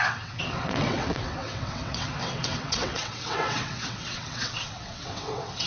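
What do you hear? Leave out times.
A few sharp knocks and crunches as a large aar catfish is cut through on an upright bonti blade.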